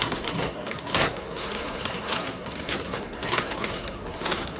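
Gift wrapping paper rustling and crinkling in irregular crackles as a present is unwrapped by hand.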